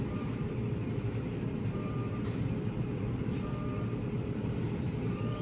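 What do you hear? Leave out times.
Epilog laser engraver running a raster engraving job on a keychain.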